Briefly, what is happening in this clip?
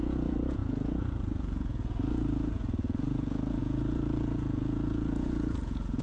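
KTM 350 EXC-F's single-cylinder four-stroke engine, with an FMF exhaust, running at low speed on tight trail.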